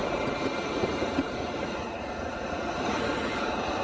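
Handheld heat gun switched on a fraction of a second in, then running steadily: an even rush of blown air with a few steady motor tones, used to heat-set tint film onto a headlight lens.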